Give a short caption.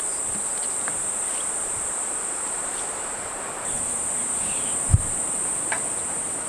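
Rainforest insects droning in one continuous high-pitched note.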